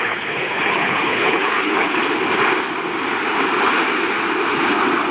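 Formation of Aermacchi MB-339 jet trainers with Rolls-Royce Viper turbojets flying overhead, a steady rushing jet noise.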